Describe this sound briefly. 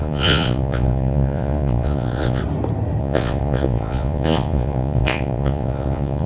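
Steady low room hum with scattered soft clicks, hand brushes and a breathy puff from a person signing with hands and mouth.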